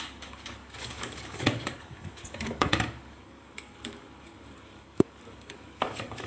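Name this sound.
spoon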